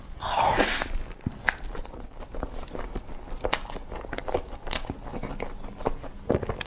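Close-miked mouth sounds of eating a soft whipped-cream-filled pancake: wet chewing, lip smacks and sticky clicks in quick succession, with one longer, noisier wet sound about half a second in.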